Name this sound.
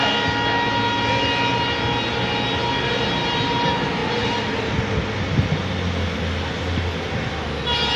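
train horn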